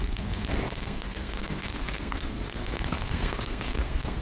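Clear plastic packaging crinkling and crackling as it is handled right against the microphone: a quick, irregular run of sharp crackles.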